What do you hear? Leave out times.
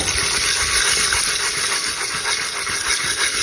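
Hot oil sizzling in an aluminium pressure cooker, first briefly with the turmeric.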